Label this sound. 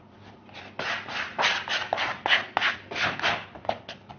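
dough scraper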